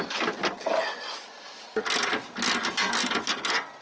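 Ratchet wrench clicking in quick runs as a bolt on a snowmobile ski mount is turned, with a short pause about a second in.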